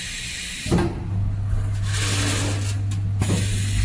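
Automatic gasket bagging machine running: a sharp knock about a second in, then a steady low hum, with a stretch of hiss in the middle and a couple of clicks near the end.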